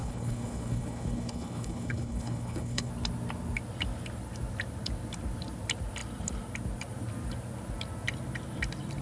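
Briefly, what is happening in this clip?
Motor oil being poured slowly from a quart bottle through a funnel into a car engine's oil filler, heard as a quiet run of scattered light ticks and glugs.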